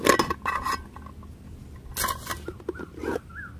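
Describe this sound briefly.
Metal mess tin clattering as its lid and nested inner tray are lifted off and a metal spork is put in: several separate clinks, knocks and scrapes of metal on metal.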